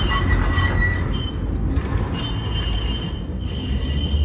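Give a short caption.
Two-axle tram running on rails, its steel wheels rumbling.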